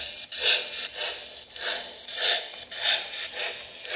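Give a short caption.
HO scale model of a South Australian Railways F class steam tank locomotive, its built-in sound playing steam exhaust chuffs through a small speaker.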